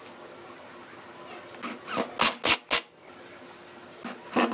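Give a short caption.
Makita cordless impact driver driving screws into pine boards in repeated short bursts, each a cluster of sharp, rapid impact clicks.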